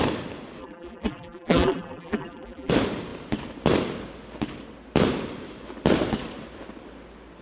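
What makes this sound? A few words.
fireworks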